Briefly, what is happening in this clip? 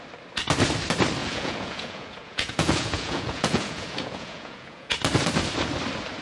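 Aerial firework shells bursting.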